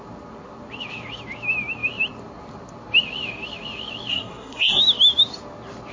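Budgerigars warbling: short wavering, chirpy phrases with a few gaps, the loudest chirps about four and a half seconds in.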